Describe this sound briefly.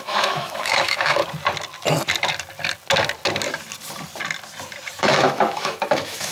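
Wooden coat rack being pulled up out of a leather suitcase: wood rubbing and knocking against the case.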